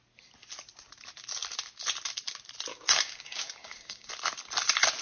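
Foil wrapper of a Donruss Optic baseball card pack being torn open and crinkled by hand: a run of crackling crinkles that starts about one and a half seconds in and is loudest around the middle and near the end.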